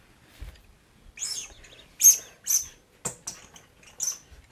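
Squeaky dog toy squeaking in several short, high-pitched squeaks as a chihuahua puppy bites it, with a couple of sharp clicks in between.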